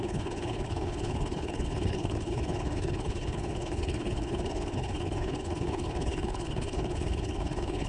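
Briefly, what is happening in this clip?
A steady, unchanging mechanical hum with a low rumble beneath it, constant throughout.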